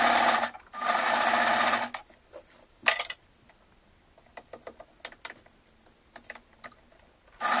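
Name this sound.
sewing machine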